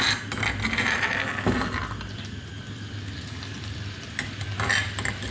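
A metal spoon scraping and clinking pounded garlic out of a stone mortar, then the garlic and a little water sizzling in a hot aluminium wok. A few sharp taps come near the end.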